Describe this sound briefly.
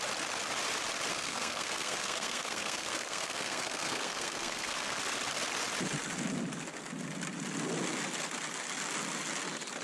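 Steady heavy rain pattering on a tent.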